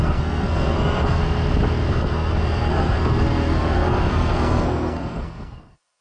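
Motorbike engine running with wind rushing over the microphone while riding, fading out about five and a half seconds in.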